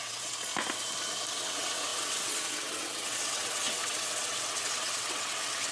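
Coconut milk poured through a metal strainer into a pot of hot oil and curry paste, splashing and sizzling steadily as it fills around the stuffed bitter melons, with a single sharp clink about half a second in.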